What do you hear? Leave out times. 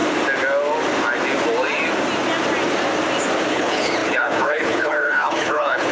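Dirt-track sport modified race cars running under racing, their V8 engines making a loud, steady noise as the field passes.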